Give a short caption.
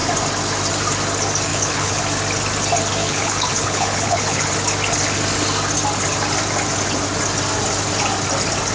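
Aquarium water bubbling and trickling steadily, with many small drip-like ticks, over a low steady hum.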